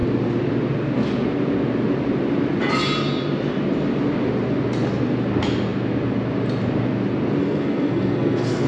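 Steady machinery hum with scattered metallic knocks and clinks, the loudest about two and a half seconds in with a brief ring.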